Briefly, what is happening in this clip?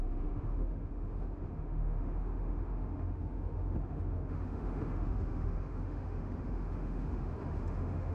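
Mercedes-Benz Unimog truck's diesel engine running steadily.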